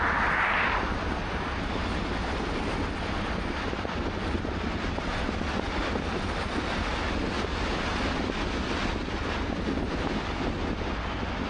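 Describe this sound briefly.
Steady rush of wind and tyre noise from a car driving on a highway.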